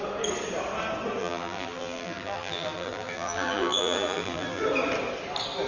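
Badminton footwork on an indoor court floor: sneakers squeaking sharply several times and feet thudding, echoing in a large hall.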